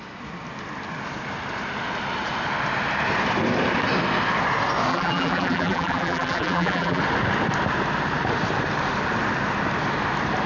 Av. de la Libération, Malmedy, Belgique - Sounds from the N68
Wet road, cars and a scooter passing by.
Sounds coming from the hangar also, somebody moving metallic things.
Tech Note : Sony PCM-D100 internal microphones, wide position.